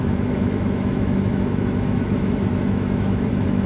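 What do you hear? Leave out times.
Steady low hum of a car's engine and road noise, heard from inside the cabin while driving.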